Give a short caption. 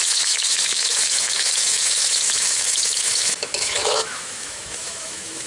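Sliced onions frying in hot oil in an aluminium wok.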